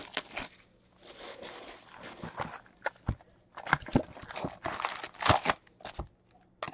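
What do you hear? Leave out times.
A 2021-22 Upper Deck Series Two hockey hobby box being torn open and its foil card packs handled, with crinkling, tearing and scattered cardboard clicks and taps.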